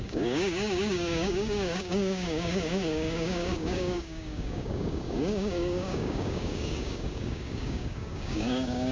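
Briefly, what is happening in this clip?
KTM 125 two-stroke motocross engine revving hard, its pitch climbing and falling back several times as the rider gets on and off the throttle, heard from a helmet-mounted camera.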